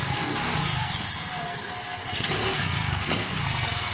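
A Rusi Rapid 150 scooter's single-cylinder engine, running on a newly fitted 26 mm Keihin carburetor, is revved in several throttle blips while parked, rising and settling between them.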